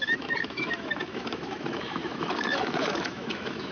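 Garden wagon loaded with pumpkins being pulled over rough grass and dirt, its wheels and tub rattling and clattering unevenly, loudest about three seconds in.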